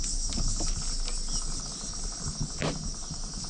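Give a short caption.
Insects chirping in a steady high-pitched drone.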